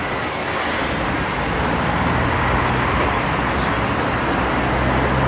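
A bus's engine running low and steady amid street traffic, growing gradually louder as it approaches.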